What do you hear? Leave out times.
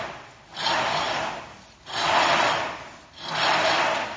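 Heavy stage curtain being pulled closed in repeated strokes.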